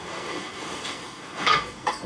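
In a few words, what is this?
bolt cutters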